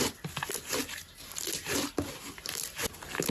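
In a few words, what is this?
slime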